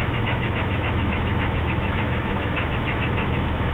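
Eraser rubbed quickly back and forth on drawing paper: faint, evenly spaced rubbing strokes, several a second.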